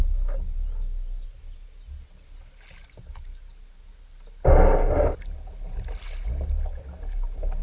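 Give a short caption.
Kayak paddle strokes: the blades dip and splash in a steady rhythm, with water sloshing at the hull of a sit-on-top fishing kayak and wind rumbling on the microphone.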